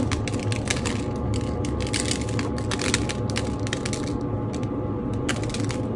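Everything bagel seasoning shaken from a glass shaker jar: dry seeds and flakes rattling against the glass and shaker top in quick, irregular clicks.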